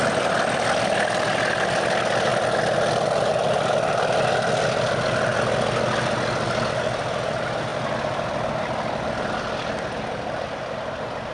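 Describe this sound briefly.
English Electric Class 37 diesel locomotive working hard as it hauls a passenger train away.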